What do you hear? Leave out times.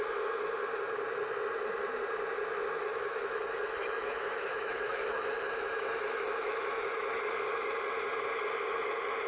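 O-scale model of an Electroputere A-558 diesel locomotive running.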